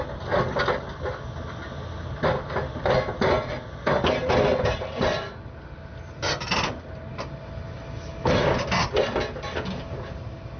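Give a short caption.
Hitachi crawler excavator's diesel engine running steadily, with repeated loud metallic clanks and bangs as its grapple grips and knocks steel tube sections of a dismantled radio antenna mast.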